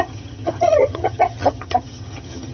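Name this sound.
rooster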